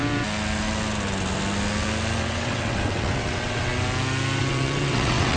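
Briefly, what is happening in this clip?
Paramotor trike's engine and caged propeller running on the ground.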